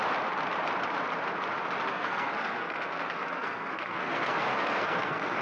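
Football crowd in the stands cheering and applauding, a dense steady roar of clapping and shouting that eases a little midway and swells again about four seconds in.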